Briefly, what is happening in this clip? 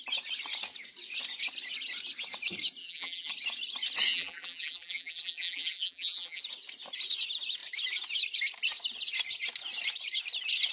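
A brood of silkie chicks peeping nonstop, many high-pitched chirps overlapping into a dense chorus.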